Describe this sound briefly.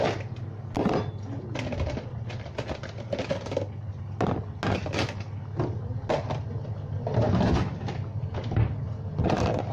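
Kitchen clatter as food is dished up: a plastic food container and a flat metal utensil knocking and scraping against a plate and the worktop, in a run of irregular sharp knocks with short scrapes between them.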